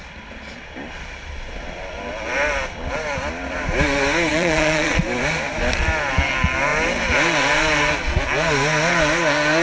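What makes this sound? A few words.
dirt bike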